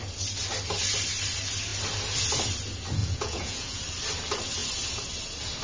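Puffed rice (kurmure) being poured by hand into hot oil in a kadhai, sizzling and rustling as the grains land, with a few light ticks among the hiss.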